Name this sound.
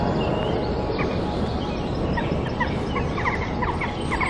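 bird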